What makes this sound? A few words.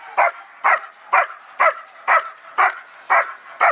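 dog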